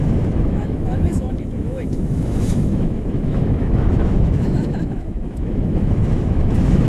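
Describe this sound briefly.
Wind buffeting the microphone of a camera on a tandem paraglider in flight.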